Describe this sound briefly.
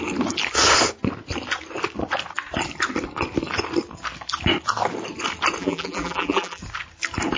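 Close-miked eating: wet chewing of noodles and crunching of green onion kimchi stalks, with many quick mouth clicks.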